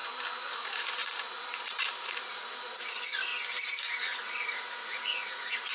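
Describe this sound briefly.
Small clicks, taps and rattles of the plastic gearbox parts and DC motor of a dismantled cordless drill being handled and fitted together.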